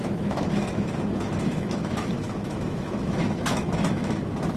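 Steady low rumble inside a moving gondola cable car cabin of the Ngong Ping 360 ropeway as it runs along the cable, with a few sharp clicks, the loudest about three-quarters of the way through.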